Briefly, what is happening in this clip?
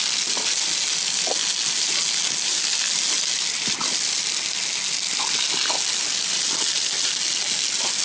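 Garden hose spraying water onto wet concrete.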